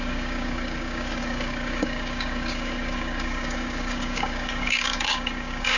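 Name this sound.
air compressor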